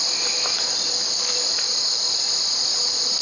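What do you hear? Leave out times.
A faint, steady, high-pitched chorus of insects, unbroken throughout, with a few soft ticks scattered through it.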